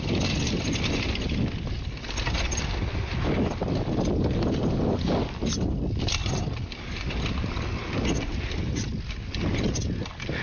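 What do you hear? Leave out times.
Downhill mountain bike ride: the tyres rolling on a dirt trail, wind rumbling over the microphone, and frequent short clattering knocks from the bike over bumps.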